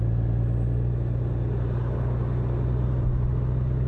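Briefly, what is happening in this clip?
Honda Gold Wing touring motorcycle's engine running steadily under way, with wind and road noise.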